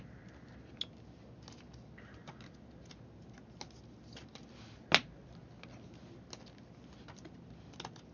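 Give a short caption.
Scattered light clicks and taps from trading cards and their plastic sleeves being handled and set down.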